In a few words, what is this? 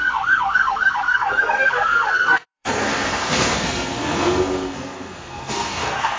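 siren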